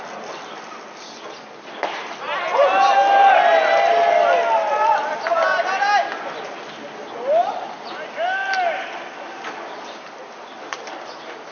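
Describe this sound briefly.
Baseball caught in the catcher's mitt with a single sharp pop.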